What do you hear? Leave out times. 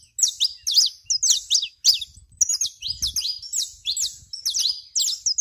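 Saffron finches chirping.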